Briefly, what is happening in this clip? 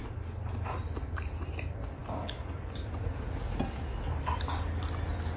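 A person chewing and biting food close to the microphone, with scattered short wet mouth clicks.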